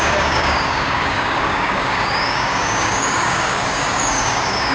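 Steady rushing background noise with a faint thin high tone that slides down, rises again about two seconds in, holds, and slides down once more near the end.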